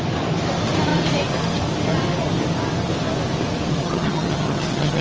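Busy restaurant background: a steady hum under the indistinct murmur of other diners' voices, with a few faint clinks of tableware.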